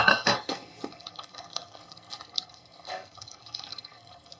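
Kitchen utensils clinking: a quick run of several sharp clinks just after the start, then faint scattered kitchen noise.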